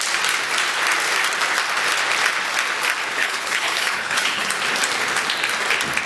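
Audience applauding, a dense patter of many hands that thins out near the end.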